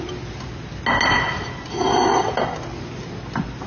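A plate set down on the counter with one sharp, ringing clink about a second in, followed by a softer clatter around two seconds in as it is shifted into place.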